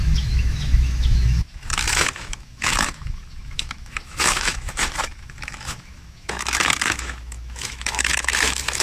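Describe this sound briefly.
Low outdoor rumble with a few faint high chirps.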